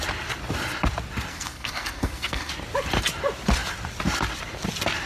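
Hiker's footsteps on rock steps and stony trail, irregular knocks about one or two a second.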